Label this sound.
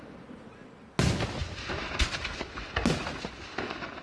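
fireworks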